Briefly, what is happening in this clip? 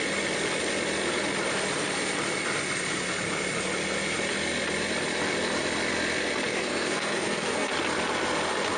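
1/8-scale live-steam model of a German Class 23 steam locomotive on 7¼-inch gauge track, running past at close range. Steam exhaust and running-gear rattle go on steadily, with many small clicks of the wheels on the rails.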